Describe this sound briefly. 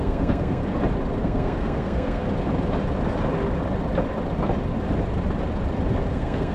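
Passenger coach of a diesel-hauled heritage train running along the line, heard at an open carriage window: a steady rumble of wheels on rail with the clickety-clack of rail joints.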